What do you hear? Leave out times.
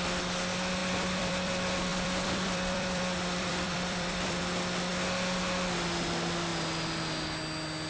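Skywalker X5 flying wing's electric motor and propeller droning steadily in flight, heard from a camera on board, over a rush of air.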